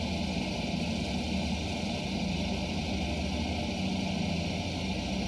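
RatRig V-Core 3.1 3D printer's stepper motors shaking the EVA printhead back and forth during an input-shaper resonance test, a steady low hum as the test steps up from about 11 to 15 Hz.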